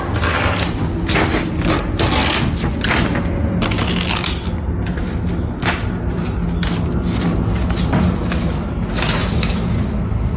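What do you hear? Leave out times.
Small scissors snipping through a sheet of paper, cutting it in half.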